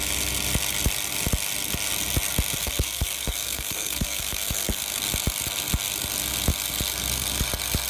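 Stick (shielded metal arc) welding: the electrode's arc crackling and popping irregularly over a steady hiss, with a low steady hum underneath.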